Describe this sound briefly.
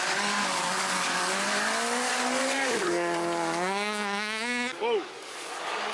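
R5 rally cars, turbocharged four-cylinders, running flat out on a gravel stage, one after another. The engines rev up and fall back sharply through gear changes over the hiss and spray of loose gravel, and the sound breaks off suddenly several times as one car's pass gives way to the next.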